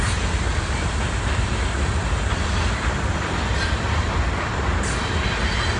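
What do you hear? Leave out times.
Ohio Central train running steadily out of sight, heard as a continuous low rumble.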